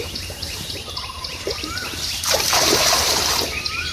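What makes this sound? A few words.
fishing net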